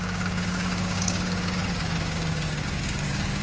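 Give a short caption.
Diesel engines of an Escorts Digmax backhoe loader and a tractor running together.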